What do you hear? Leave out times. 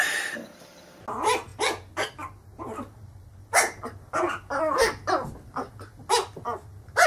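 Puppies barking repeatedly. First a dachshund puppy barks at a toy pig.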